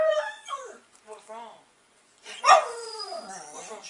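A dog "talking": drawn-out howling whines that glide up and down in pitch, one bout at the start and a louder one a little past the middle.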